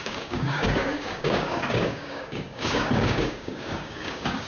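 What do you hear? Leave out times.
Two people doing repeated burpees on a rubber floor mat: a continuous run of thuds and slaps as hands and feet land and jump back.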